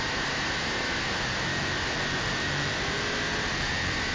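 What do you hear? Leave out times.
Dirt modified race car's big-block Chevrolet V8 running hard on track, heard from an onboard camera. It is very loud and steady, with little rise or fall.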